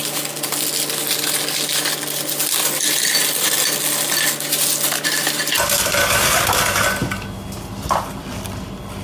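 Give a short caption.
Kitchen utensils clinking and knocking against dishes as food is prepared.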